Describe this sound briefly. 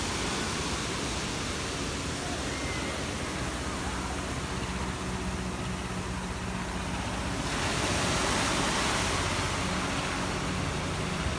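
Ocean surf breaking and washing in foam below a pier, with wind on the microphone.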